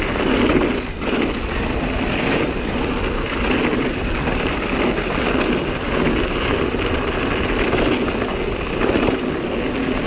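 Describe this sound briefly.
Nukeproof Megawatt e-mountain bike ridden down a dirt and gravel trail: steady tyre rumble and wind buffeting the camera microphone, with frequent knocks and rattles as the bike goes over bumps, a few of them sharper.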